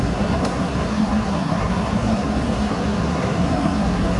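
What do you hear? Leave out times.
Steady mechanical hum of running machinery or ventilation, even and unchanging, with a faint steady tone over it and a few faint light ticks.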